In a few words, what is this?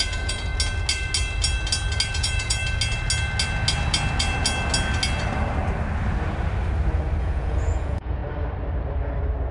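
crossing bell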